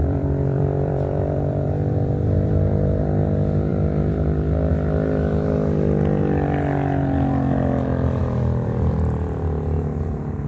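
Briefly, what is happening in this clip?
A motor vehicle's engine passing by.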